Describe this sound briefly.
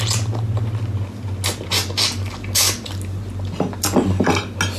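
Close-up chewing of chicken and rice, with wet mouth sounds and small crunches and clicks scattered through, over a steady low hum.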